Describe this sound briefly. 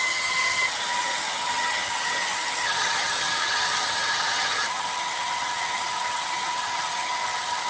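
SALONIA folding hair dryers (Glossy Care, Speedy Ion and Smooth Shine) being switched on one after another.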